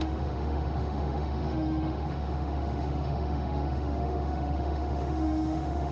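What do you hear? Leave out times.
Bobcat 337 compact excavator's diesel engine running steadily, heard from the operator's seat, with a few steady tones over its low drone.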